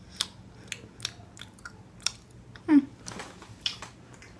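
Someone chewing a piece of white chocolate with the mouth closed: soft wet clicks of the mouth at uneven intervals, with a short hum about two and a half seconds in.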